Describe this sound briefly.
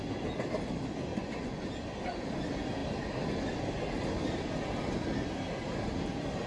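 Freight train cars rolling steadily past a grade crossing: a continuous rumble of wheels on rail with clickety-clack over the joints.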